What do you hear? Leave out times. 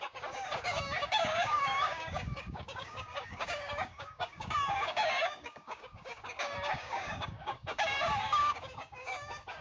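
Hen squawking and clucking loudly, almost without a pause: the frantic calling of a mother hen fighting a hawk to protect her chicks.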